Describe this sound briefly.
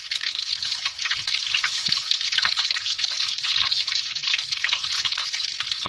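Beaten egg frying in hot oil in a wok, the oil sizzling and crackling steadily.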